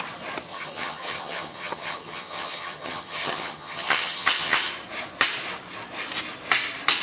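Okra pods being sliced by hand against the upright iron blade of a boti: a run of crisp cutting strokes, coming closer together in the second half.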